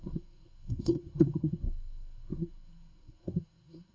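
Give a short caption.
Typing on a computer keyboard: irregular runs of key clicks, each with a low thump, with short pauses between runs. A faint steady hum sits underneath.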